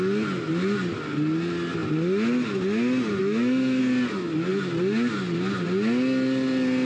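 Polaris RMK 800 two-stroke snowmobile engine revving up and down repeatedly under throttle, then holding steady at high revs near the end. It pulls cleanly without its old wide-open-throttle fault, which was cured by replacing a mismatched stator, flywheel and CDI.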